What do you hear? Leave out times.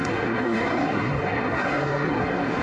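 Several church bells pealing together from the tower, a loud, continuous ringing of many overlapping tones with no pause.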